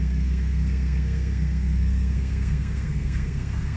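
Safari tram running, a steady low rumble from its drive and wheels; the deepest part of the rumble eases off about three and a half seconds in.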